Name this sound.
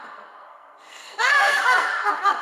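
laughter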